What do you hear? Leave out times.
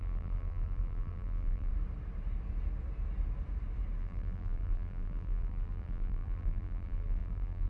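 Wind buffeting the microphone: a steady low rumble that flutters in loudness, with no distinct events.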